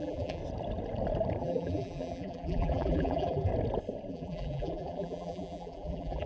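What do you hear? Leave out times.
Scuba divers breathing underwater through their regulators.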